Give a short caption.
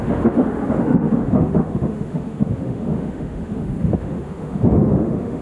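Rolling thunder from a nearby thunderstorm.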